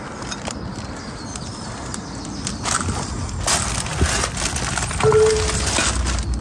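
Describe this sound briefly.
Footsteps crunching over loose stone and brick rubble.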